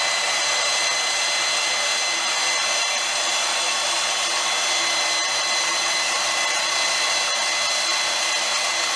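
Milwaukee Portaband portable band saw with a bimetal blade cutting through steel plate: the motor runs steadily with a high whine while the blade rasps through the metal. Just before the end there is a brief clank as the cut-off piece comes free.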